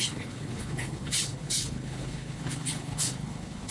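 A vehicle engine running steadily with a low hum, under sharp metallic clicks a few times a second from scissors snipping snail shells in a plastic bowl.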